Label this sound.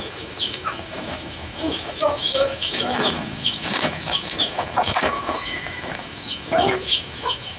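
bird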